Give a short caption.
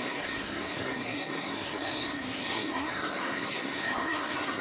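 Many small caged birds chirping in short, scattered calls, over a steady background hiss and a thin steady high tone.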